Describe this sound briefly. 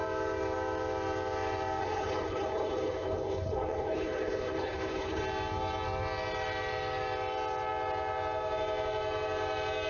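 Nathan K5LA multi-chime air horn on a Norfolk Southern GE C40-9 locomotive sounding one long steady blast.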